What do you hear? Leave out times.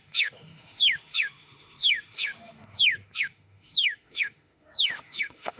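Long-tailed shrike mimicking a chick's peeping.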